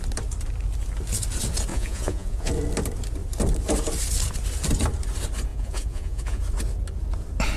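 Irregular clicks, taps and rustling of gloved hands working behind a headlight housing, unplugging the plastic wiring connector and removing the headlight bulb.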